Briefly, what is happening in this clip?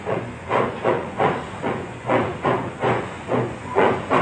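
Restored 1897 Baldwin compound steam cog locomotive No. 4 hissing steam.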